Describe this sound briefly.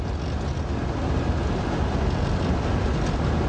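Vehicle driving along a dirt road.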